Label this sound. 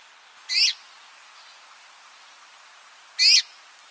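rosefinch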